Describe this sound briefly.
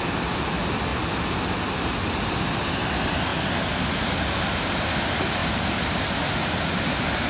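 A waterfall pouring over a broad rock ledge into a river: a steady rushing of falling water that does not let up.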